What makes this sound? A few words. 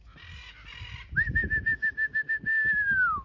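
whistle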